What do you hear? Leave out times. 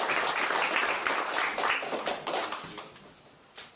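Audience applauding.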